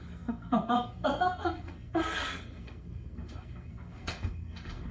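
A woman's voice laughing in short quick 'ha' pulses, then a breathy rush of air about two seconds in, followed by a few faint taps.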